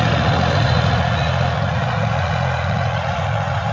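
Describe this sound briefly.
Sonalika DI-50 RX tractor's diesel engine running steadily under load as it drives a rotavator through the soil.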